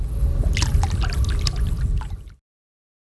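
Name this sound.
water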